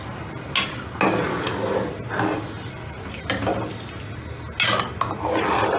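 Metal spoon stirring rice, peas and potato through water and masala in a steel pot, with two sharp clinks of spoon on pot about half a second in and scraping, sloshing strokes after.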